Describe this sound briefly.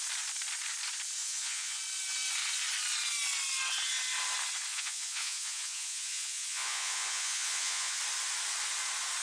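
Outdoor evening ambience: a steady, high-pitched hiss runs throughout.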